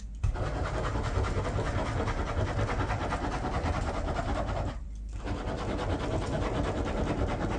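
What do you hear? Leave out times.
Plastic ballpoint pen scribbling loops on a stack of paper on a clipboard.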